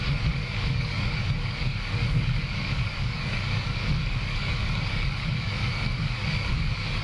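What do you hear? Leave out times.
Racing powerboat's engine running hard at speed, recorded on board.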